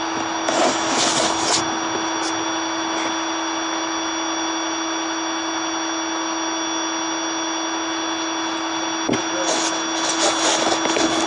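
A steady hum holding one pitch, with a few small knocks about half a second in and again near the end, and one sharp click about nine seconds in.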